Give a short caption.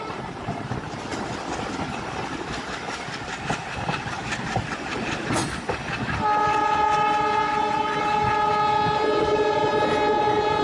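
Train horn sounding in long, steady blasts.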